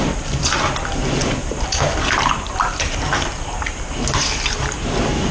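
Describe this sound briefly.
Raw kahawai chunks in coconut cream being stirred and turned over with a utensil in a bowl: wet squelching and slopping, with irregular sharp clicks of the utensil against the bowl.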